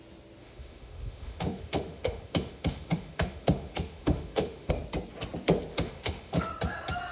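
Wooden pestle pounding garlic in a wooden mortar, a steady run of knocks at about three a second that starts about a second in.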